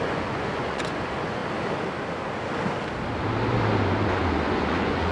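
Coastal wind and the wash of surf breaking on rocks below the cliffs, a steady rushing noise; a low rumble comes in about halfway through.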